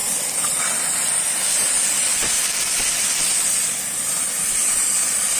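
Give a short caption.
Gas cutting torch hissing steadily as its flame cuts through a steel rail, throwing sparks and molten slag.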